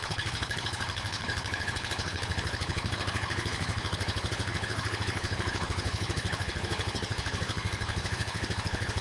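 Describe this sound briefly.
Honda Foreman 520 ATV's single-cylinder 518 cc engine idling steadily.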